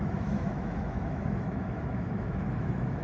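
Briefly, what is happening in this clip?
Steady road noise of a car driving on a highway, heard from inside the cabin: a low rumble of tyres and engine.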